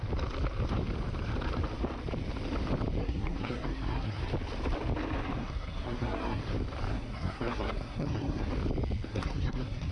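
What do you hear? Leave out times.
Wind buffeting the microphone of a camera on a mountain bike riding a forest trail, with frequent knocks and rattles from the bike over rough ground.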